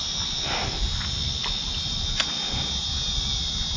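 Steady high-pitched chorus of insects, with a few light clicks and handling noises from the rod and reel as the baited line is cast out, the sharpest click about two and a half seconds in.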